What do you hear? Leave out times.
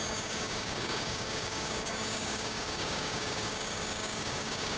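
Model airplane's motor and propeller heard from a camera on board, a steady whine with wind rushing over the microphone.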